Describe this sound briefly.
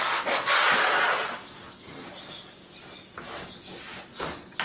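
A plastic squeegee card rubbing and scraping over self-adhesive vinyl sticker as it is pressed onto a counter, in runs of strokes with short pauses, along with handling of the stiff sheet.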